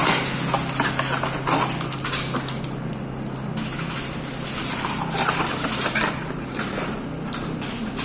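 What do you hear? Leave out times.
Hands handling a cardboard box, a plastic-wrapped stack of compressed cellulose sponges and flat sponge pieces on a paper sheet: scattered light taps, rustles and crinkles.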